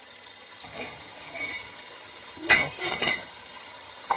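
Sliced onions frying in hot oil in a large aluminium pan, a steady sizzle. Three sharp metal clatters sound against the pan in the second half as the onions are stirred.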